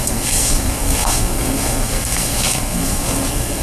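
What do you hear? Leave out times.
Tarot cards being slid and swirled face down across a cloth-covered table by hand: soft papery swishes with a few sharp light clicks, over a steady low hum.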